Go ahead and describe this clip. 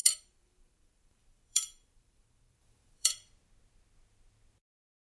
METLImpt Sai Weapon Foley Light, Strike
I recorded my Sai to get a variety of metal impacts, tones, rings, clangs and scrapes.